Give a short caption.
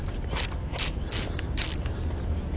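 Baitcasting reel's drag giving line to a heavy hooked fish, which the angler takes for a big stingray: a steady high whine.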